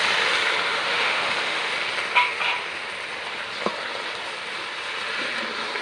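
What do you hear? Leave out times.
Sugar syrup sizzling in a hot metal wok.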